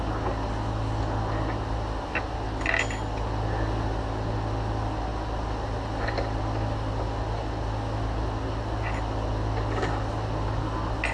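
A few light metallic clinks of drill bits and chuck tooling being handled at a milling machine, over the steady hum of shop fans.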